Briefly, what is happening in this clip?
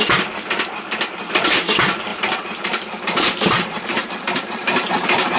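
Associated 1.75 hp air-cooled hit-and-miss engine running.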